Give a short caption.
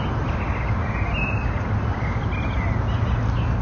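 Small birds chirping over and over against a steady low rumble of outdoor background noise.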